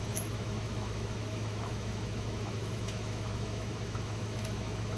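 Steady low hum of room background noise, with a few faint clicks.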